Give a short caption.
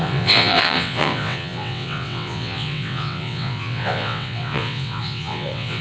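Chicken pieces being stirred and turned in a steel wok of spiced cooking liquid with a metal ladle: wet sloshing of liquid and meat.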